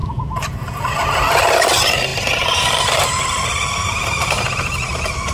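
Toy radio-controlled Lamborghini car driving on rough concrete: its small electric motor whines and its wheels scrape over the grit. The sound swells to its loudest about one and a half seconds in, then settles into a steadier whine.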